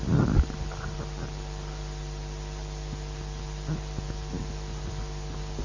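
Steady electrical mains hum from the microphone and sound system, with a brief low bump about half a second in.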